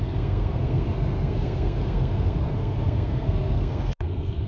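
Steady low road and tyre noise inside an electric Tesla's cabin while driving through a motorway tunnel. The sound cuts out completely for an instant about four seconds in.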